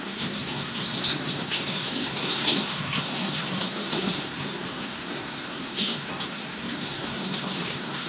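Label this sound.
tap and cleaver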